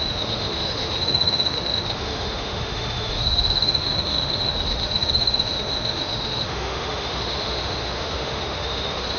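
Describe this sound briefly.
Cicadas singing.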